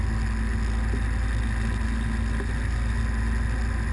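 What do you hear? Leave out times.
Microlight trike's engine and propeller droning steadily in flight.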